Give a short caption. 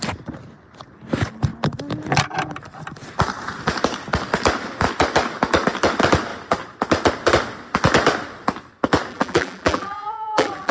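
Consumer fireworks going off at close range, a multi-shot cake firing.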